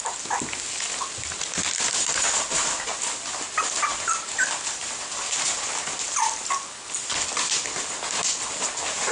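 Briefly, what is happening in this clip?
Three-week-old puppies give occasional short, falling whimpers and squeaks. Paws scratch and rustle on the quilted pad and newspaper of the whelping pen.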